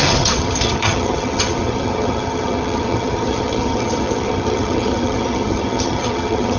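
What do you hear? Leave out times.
Refrigerator door being bumped and worked.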